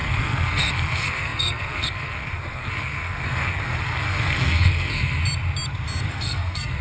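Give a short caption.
Airflow rushing over the microphone of a paraglider in flight.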